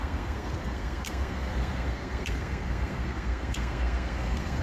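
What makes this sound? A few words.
footsteps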